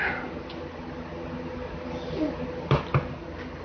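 Spatula scraping thick cake batter off a stand-mixer beater and knocking against the stainless steel mixing bowl: two sharp knocks about two and a half seconds in, and another few at the very end, over a faint steady hum.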